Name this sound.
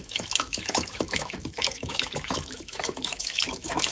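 liquid pouring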